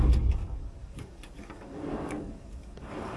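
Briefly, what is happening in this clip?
A canopy drawer being pulled out on its runners.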